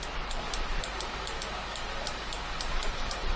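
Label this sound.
computer keyboard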